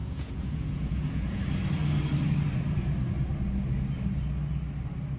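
Low engine hum of a motor vehicle, swelling to its loudest about halfway through and easing off again.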